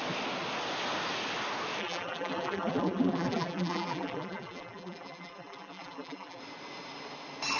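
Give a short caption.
Jet launching off an aircraft carrier's catapult.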